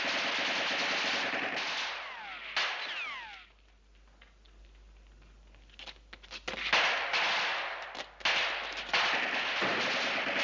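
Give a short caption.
Battle gunfire: machine-gun bursts and gunshots.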